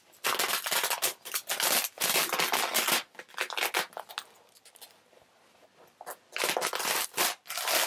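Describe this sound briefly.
Resin-soaked paper towels and plastic release film being peeled off a cured fibreglass-and-balsa layup, crinkling and tearing in two long spells with a short lull between them.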